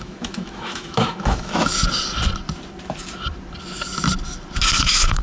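Hands handling a toy RC lowrider's chassis: rubbing and scraping over the plated underside, with a few sharp clicks. A louder spell of scraping comes about four and a half seconds in.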